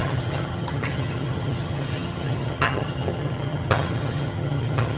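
Wooden spatula stirring chicken in coconut milk in a large steel wok, with about five short scrapes and knocks against the pan over a steady low hum.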